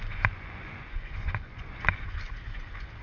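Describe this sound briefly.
Downhill mountain bike ridden fast on a dry dirt trail: steady wind and tyre rumble on a helmet-mounted camera, with frequent sharp clacks and knocks as the bike rattles over bumps.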